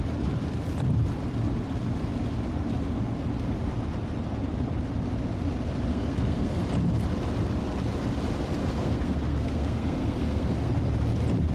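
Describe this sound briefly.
Steady low rumble of a car driving through floodwater, heard from inside the cabin.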